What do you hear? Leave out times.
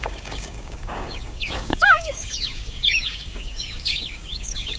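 Birds chirping and calling: many short high chirps.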